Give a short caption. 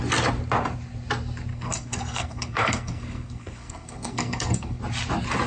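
Metal nuts being spun and fiddled by hand on threaded rods and bolts of a small metal frame: a run of rapid light metallic clicks and ticks.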